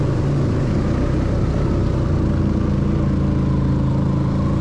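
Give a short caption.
An ATV's engine running while it drives through a shallow stream, its tyres throwing up water.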